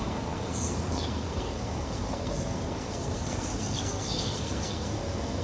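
Sparrows chirping: short, falling chirps at irregular intervals about every second, over a steady low background rumble.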